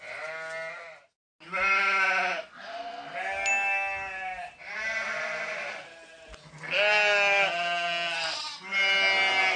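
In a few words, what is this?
goat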